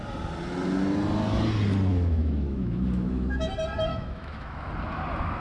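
A motor vehicle passes close by on the road, its engine note falling in pitch as it goes past. A little over halfway through, a horn gives one short toot. More traffic follows near the end.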